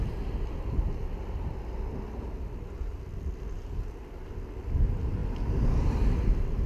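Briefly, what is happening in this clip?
Wind buffeting the microphone of a recumbent bicycle moving along a road, a dense gusty rumble throughout.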